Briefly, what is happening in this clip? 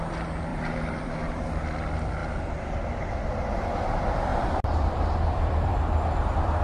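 Steady highway traffic from passing cars and semi-trucks: tyre noise and engine drone.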